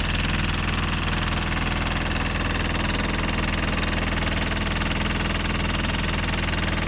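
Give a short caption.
An engine running steadily at a constant speed, with a loud hiss over it.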